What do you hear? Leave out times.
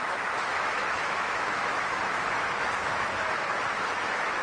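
Large concert-hall audience applauding, a standing ovation.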